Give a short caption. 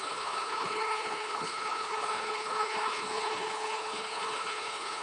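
CNC router spindle running steadily with a high whine while its pointed engraving bit carves lines and lettering into a board.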